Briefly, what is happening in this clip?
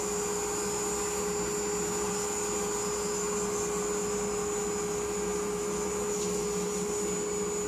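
Gerber Sabre 408 CNC router's spindle driving a surfacing cutter across the spoilboard to plane it flat, with the dust collector drawing chips off at the cutter. It is a loud, steady whine over an even rush of cutting and airflow.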